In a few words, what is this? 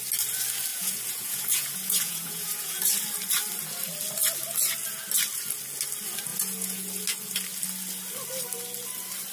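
frying food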